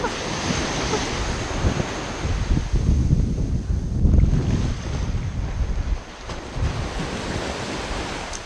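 Shallow surf washing around the wader's feet with wind buffeting the microphone. The buffeting is heaviest a few seconds in and eases toward the end.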